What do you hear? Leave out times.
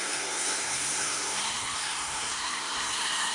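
Steady jet turbine noise of a C-5M Super Galaxy on the ground.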